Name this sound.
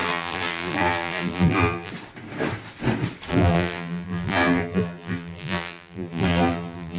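hammer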